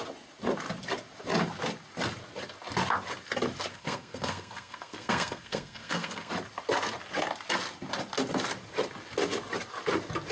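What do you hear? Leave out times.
Footsteps of people walking on a mine tunnel floor.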